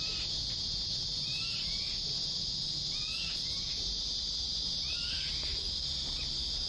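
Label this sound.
insects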